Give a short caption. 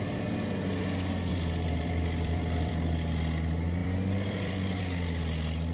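Vermeer Stump 502 stump grinder running under load, its cutter wheel grinding into a tree stump with a continuous grinding of the teeth through the wood. The engine note sags and recovers again and again as the wheel bites into the stump and is swept across it.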